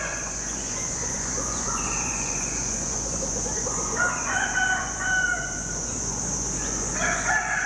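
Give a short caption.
Roosters crowing again and again.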